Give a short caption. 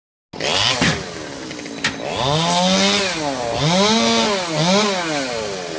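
Small Stihl chainsaw running.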